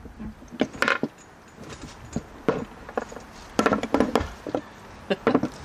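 Scattered metal clinks and knocks as tools and rear disc brake caliper parts are handled on a wooden workbench, the caliper being opened up to fit its pads.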